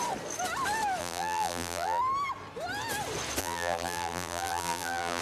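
A man yelling in a run of short, repeated cries, about two a second, as he is dragged through hedges by a dog, with the rough rustle of branches underneath.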